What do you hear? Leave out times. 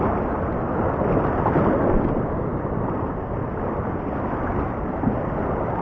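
Sea waves washing over a shallow coral reef, with wind on the microphone.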